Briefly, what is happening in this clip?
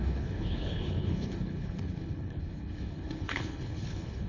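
Soft scraping and rustling of a dye brush and gloved hand working through goat hair, over a steady low background rumble.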